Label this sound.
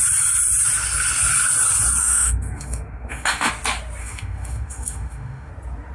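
dental air spray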